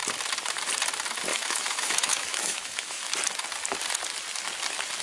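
Steady rain falling on leaves and the forest floor, a continuous hiss with many irregular drop ticks, along with footsteps on wet leaf litter.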